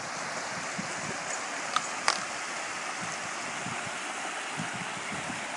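Shallow stream rushing over rocks: a steady flowing-water sound, with two short sharp clicks about halfway through.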